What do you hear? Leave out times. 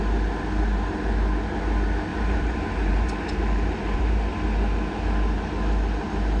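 Two EMD G26 diesel locomotives.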